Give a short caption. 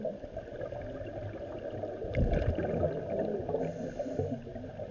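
Muffled underwater sound heard through a GoPro's waterproof housing.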